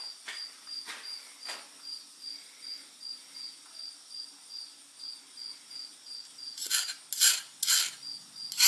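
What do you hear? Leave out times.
A file scraped again and again across the edge of a freshly heat-treated steel knife blade, a hardness test.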